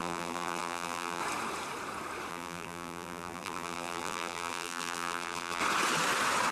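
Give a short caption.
Ocean waves washing onto a shore.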